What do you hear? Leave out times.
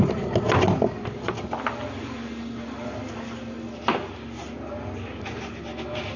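Kitchen knife chopping zucchini into thin strips on a plastic cutting board.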